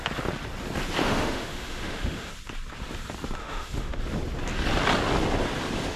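Skis carving turns down a snowy slope, the edges scraping through the snow in swells with each turn, with wind buffeting the microphone.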